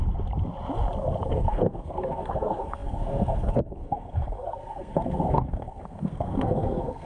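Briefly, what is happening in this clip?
Muffled underwater sound picked up by a submerged camera: water sloshing and gurgling against the housing, with scattered small clicks.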